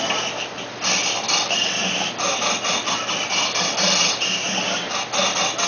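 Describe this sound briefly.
Small motors whirring in short, uneven bursts as they tilt the board of a phone-controlled wooden labyrinth game.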